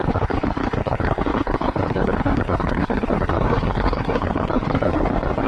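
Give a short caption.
Loud crackling hiss full of dense clicks from a trail camera's own audio, a distortion the owner puts down to the camera's batteries running low.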